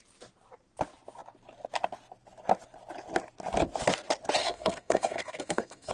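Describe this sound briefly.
A cardboard trading-card box being torn open by hand and the wrapped card packs inside pulled out: irregular tearing, scraping and crinkling.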